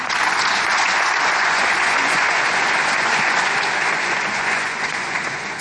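Audience applauding in a concert hall. The clapping starts at once, holds steady, then dies away over the last two seconds.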